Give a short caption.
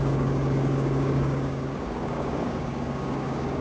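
Robinson R44 helicopter heard from inside the cabin, its rotors and six-cylinder piston engine running steadily with a constant low hum.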